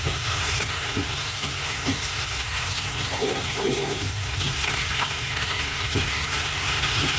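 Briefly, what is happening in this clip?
Tomato, bell pepper and prawns sizzling as they stir-fry in a non-stick frying pan, with a spatula scraping and tapping against the pan again and again.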